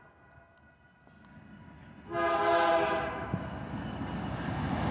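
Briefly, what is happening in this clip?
Diesel freight locomotive's multi-note air horn sounding two long blasts over the rising rumble of the approaching train.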